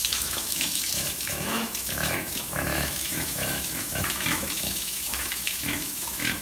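Water spraying from a hose onto black pigs and a wet concrete floor, with the pigs grunting repeatedly as they are washed; one louder grunt comes near the end.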